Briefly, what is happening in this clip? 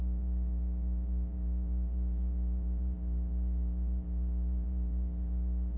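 Loud, steady electrical mains hum with a buzzy series of overtones, running unchanged and without any break.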